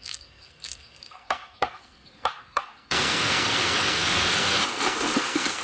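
Four sharp knocks in two pairs, then the steady rushing of a waterfall that cuts in abruptly about three seconds in and is the loudest sound.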